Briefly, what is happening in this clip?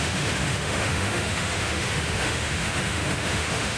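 Freight cars of a mixed manifest train (boxcars, covered hoppers and tank cars) rolling past: a steady low rumble of steel wheels on the rails.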